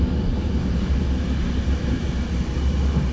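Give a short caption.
Passenger train running along the track, heard from inside the carriage: a steady low rumble with running noise over it.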